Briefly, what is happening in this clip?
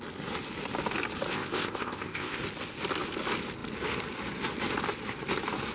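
A plastic bag of ice being emptied into a cooler: the bag crinkles and rustles as the ice cubes slide out and clink, a steady rustle dotted with many small clicks.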